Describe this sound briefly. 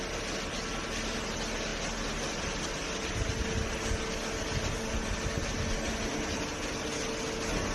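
Hydraulic cardboard baler line with its infeed conveyor running.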